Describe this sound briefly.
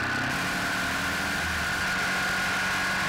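Yamaha XT225's single-cylinder four-stroke engine running at road speed, its pitch climbing and dropping as it works through the gears, under a steady rush of wind.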